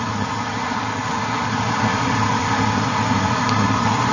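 A 1920s pressurised Primus stove burner running with a steady rush of flame under a frying pan, with steaks sizzling in the pan.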